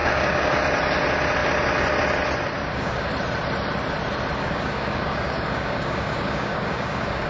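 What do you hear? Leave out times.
Engines idling steadily.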